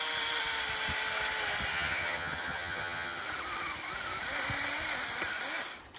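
Ryobi ONE+ OCS1830 18 V brushless cordless chainsaw running, its motor whine sagging and wavering in pitch now and then under load. It cuts off near the end.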